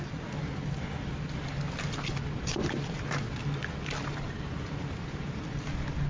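Scattered knocks, clicks and scrapes of knife and handling work on a fish, with one sharp knock about two and a half seconds in, over a steady low hum.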